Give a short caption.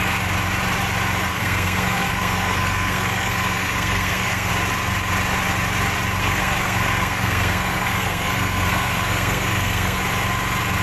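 Inboard engine of a small wooden outrigger fishing boat running steadily at cruising speed, with water rushing past the hull and spray from the wake.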